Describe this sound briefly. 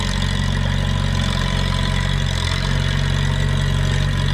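Heavy diesel engines of bulldozers running steadily at a constant pace.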